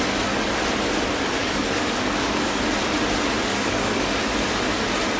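Two cold spark fountains spraying sparks with a steady, even hiss.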